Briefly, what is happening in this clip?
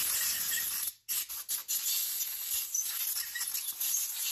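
Compressed-air blow gun blowing out a scooter's aluminium gearbox case half.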